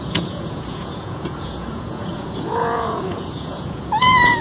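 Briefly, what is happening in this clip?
Kittens meowing.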